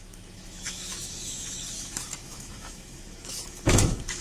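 A single loud thump about four seconds in, over a steady low hum.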